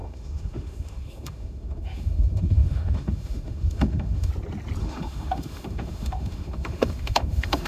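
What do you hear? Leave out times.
Wind rumbling on the microphone and choppy sea water slapping against a kayak's hull.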